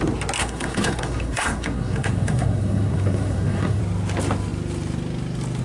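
Wooden door being opened by its knob: a quick run of latch clicks and knocks, loudest about one and a half seconds in, followed by a few more scattered knocks over a steady low hum.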